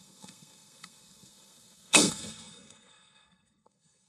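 A single hunting-rifle shot about two seconds in, a sharp crack that trails off over about a second, fired at a Himalayan ibex.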